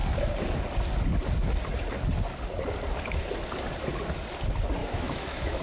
Paddle bridge
paddling under Pontoon bridge, Ireland